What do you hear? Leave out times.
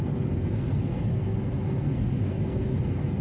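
Steady cabin noise inside an Airbus A321neo during its descent: the low drone of the engines and the rush of air over the fuselage, with a faint steady hum running under it.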